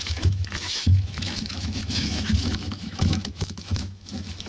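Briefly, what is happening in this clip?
Stiff broom bristles rustling and crackling under gloved hands as copper wire is threaded through them and pulled tight, with many small irregular clicks and a few louder knocks.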